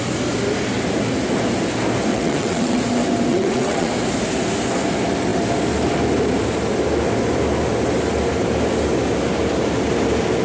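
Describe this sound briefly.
High-pressure wash wand spraying water onto a pickup truck's side.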